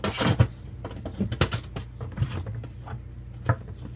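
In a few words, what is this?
sink sprayer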